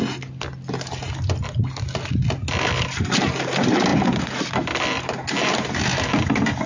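Small clicks and rustles of nylon handline and a hook being handled, over a steady low hum.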